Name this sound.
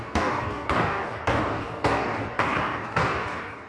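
thuds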